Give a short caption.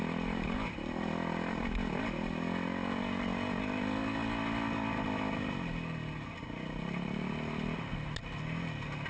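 Dirt bike engine revving up and down as it is ridden along a rough trail, with a few sharp knocks and some clatter from the bike over bumps.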